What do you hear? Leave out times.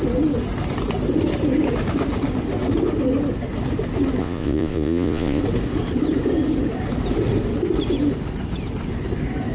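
A flock of feral pigeons cooing continuously, many low calls overlapping.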